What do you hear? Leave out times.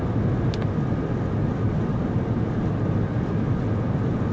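Steady road and engine noise heard inside a car cabin while driving along a highway.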